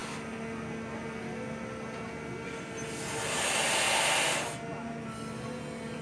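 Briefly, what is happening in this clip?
The Great Elephant walking machine.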